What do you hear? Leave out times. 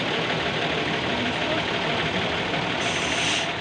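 Competition truck's engine running steadily.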